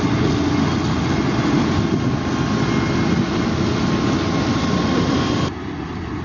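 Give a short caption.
Motor grader's diesel engine running steadily as the machine works.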